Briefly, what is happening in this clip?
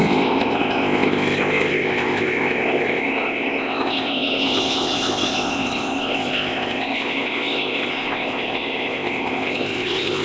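1961 Ariens 10ML-35 snowblower's small four-stroke engine running steadily out of gear, with auger and wheels not engaged. It runs pretty good, on fresh gas and fresh oil, with its carburetor not yet cleaned.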